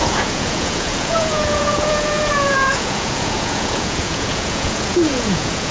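House cat's long, drawn-out meow lasting about a second and a half, followed near the end by a short, lower call that falls in pitch.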